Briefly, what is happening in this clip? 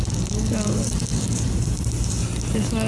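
A burning wax crayon crackling with scattered small clicks as its paper wrapper burns and wax drips, over a steady low rumble.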